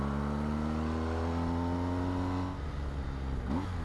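A BMW adventure motorcycle's engine pulling in gear, its pitch rising slowly, then easing off about three seconds in as the throttle is closed. Wind rumbles over the microphone throughout.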